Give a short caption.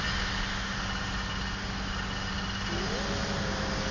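Heavy construction machinery running: a steady diesel engine drone with pitched tones that slide up and down. The mix changes suddenly a few times.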